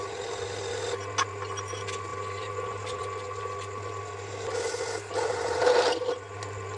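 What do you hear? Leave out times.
Electric drill press running and boring holes through a steel flat bar, its motor giving a steady hum in two stretches.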